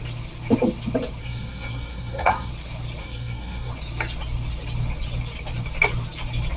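A few light knocks and taps of a small knife and jalapeño pieces on a plastic cutting board, the sharpest a click about two and a half seconds in as the knife is set down, over a steady low hum.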